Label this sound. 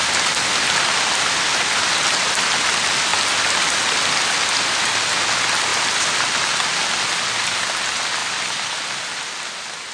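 hiss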